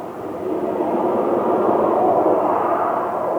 Durweston, Dorset, UK - Chinook passover from Blandford camp.
Blandford Forum, Dorset, UK, April 2012